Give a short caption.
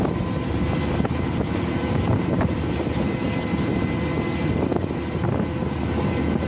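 Steady drone of a small ro-ro vessel's twin Yuchai marine diesel engines (2×540 hp) running under way, with faint steady whining tones over it, mixed with the rush of the bow wave along the hull.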